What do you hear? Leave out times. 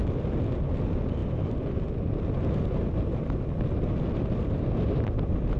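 Wind buffeting the microphone of a camera on a moving road bicycle: a steady, dull rumble, broken by a few brief knocks.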